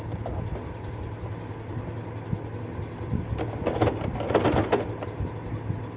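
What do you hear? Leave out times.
Domestic electric sewing machine stitching in stop-start runs, with its rapid needle ticking.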